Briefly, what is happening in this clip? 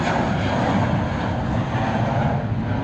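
Jet airliner engines at takeoff thrust as a jetBlue Airbus A320 climbs out on its IAE V2500 turbofans.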